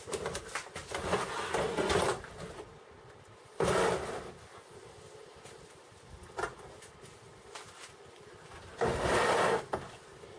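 Handling noises of a rusted metal machine-gun drum magazine and plastic tubs: a run of knocks and clatter at first, then two short whooshing sounds about three and a half and eight and a half seconds in, with a single click between them.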